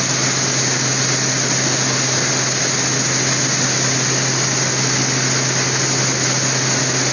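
Grain-cleaning machinery running steadily, a five-fan gravity separator's blowers among it: a loud, even rush of air with a steady low hum underneath.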